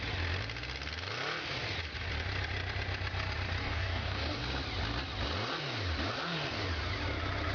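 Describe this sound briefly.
Honda Nighthawk 750's air-cooled inline four-cylinder engine idling steadily through its stock muffler as it warms up after a cold start.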